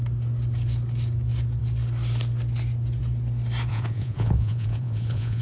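Pokémon trading cards being handled and sorted by hand: frequent light rustles and flicks as the cards slide over one another, with a soft knock about four and a half seconds in. A steady low hum runs underneath.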